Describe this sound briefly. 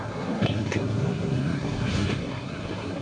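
Busy outdoor street-market ambience: a vehicle engine running nearby under indistinct background voices.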